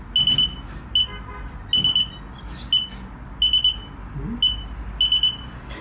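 Fingerprint reader's buzzer beeping as fingerprints are swiped: a short high beep, then a quick double beep, repeated four times in an even rhythm.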